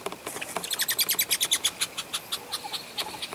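A bird's rapid trill of short sharp notes, about ten a second, starting about half a second in, loudest early on and slowing and fading toward the end.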